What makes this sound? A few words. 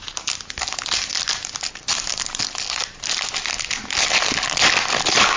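foil wrapper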